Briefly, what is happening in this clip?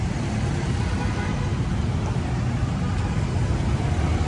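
Road traffic at a city junction: cars passing close by, a steady low rumble.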